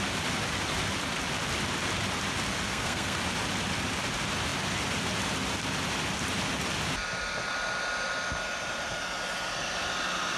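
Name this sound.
rain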